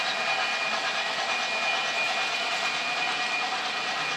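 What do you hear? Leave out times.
O gauge model trains rolling on three-rail track: a steady rattle and rumble of wheels and cars.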